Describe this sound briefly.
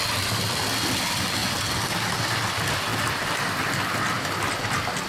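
Model electric trains running on the layout track.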